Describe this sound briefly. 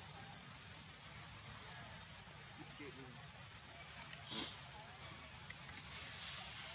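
Dense insect chorus.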